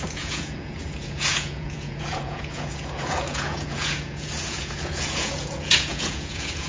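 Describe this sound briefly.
A baby macaque gnawing and handling an ear of corn: scattered short crunching and rustling noises.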